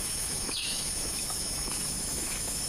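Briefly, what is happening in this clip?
Tropical forest ambience, faint: a steady high insect drone throughout.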